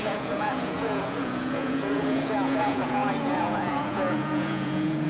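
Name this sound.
race car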